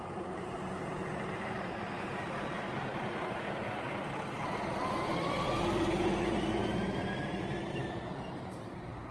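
Diesel tanker truck, a Volvo tractor unit pulling a multi-axle fuel tank trailer, driving past: steady engine and tyre noise that grows louder to a peak about five and a half seconds in as it passes closest, then fades as it moves away.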